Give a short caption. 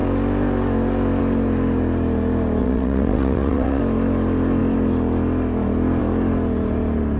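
1000 cc V-twin ATV engine running at steady, fairly high revs under load while climbing a dirt trail.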